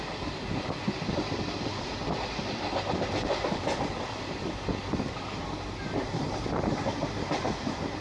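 Indian Railways passenger train running, heard from inside the coach at the window: a steady rumble with many irregular clacks and knocks from the wheels on the track.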